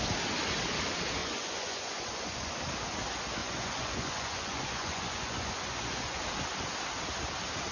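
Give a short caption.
Steady rush of falling water from Mowbray Falls, a rainforest waterfall, heard close by as an even roar of noise.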